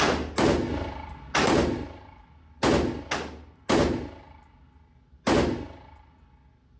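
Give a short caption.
AR-style rifle fired in single, unevenly spaced shots on semi-automatic, about eight rounds, each crack echoing off the walls of an indoor range.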